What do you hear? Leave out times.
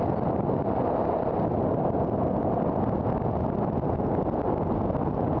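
Steady road and engine noise inside a moving car, an even low rumble that holds without a break.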